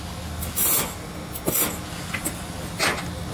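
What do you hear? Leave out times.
MIG welder striking short tack welds on square steel tubing.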